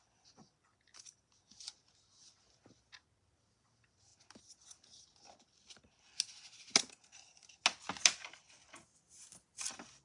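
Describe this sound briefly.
Slime being squished, pulled and poked by hand, making sticky crackling and popping, with sharp clicks from plastic slime tubs being handled. The sounds come in irregular bursts.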